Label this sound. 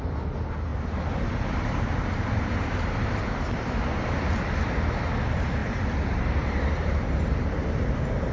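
traffic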